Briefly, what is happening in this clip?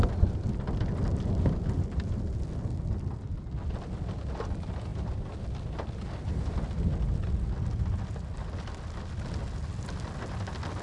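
Thunderstorm.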